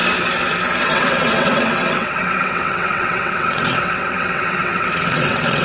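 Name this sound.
wood lathe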